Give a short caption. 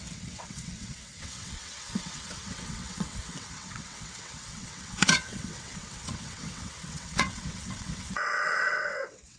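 Lamb meat and onions sizzling in hot oil in an aluminium pot, with three sharp metallic clinks of the slotted spoon against the pot.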